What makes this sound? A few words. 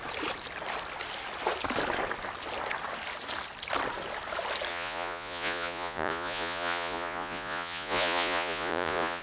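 paddleboard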